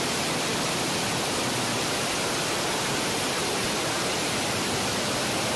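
Waterfall: white water rushing over rock steps close to the microphone, a loud, steady, even rush.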